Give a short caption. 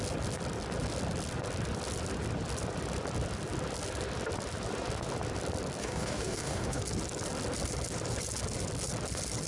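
Wind buffeting the microphone and tyre rolling noise from a faired recumbent bicycle riding at about 35 km/h on rough asphalt, with frequent small knocks and rattles.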